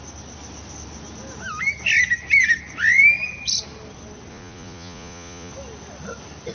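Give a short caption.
Male Eurasian blackbird singing.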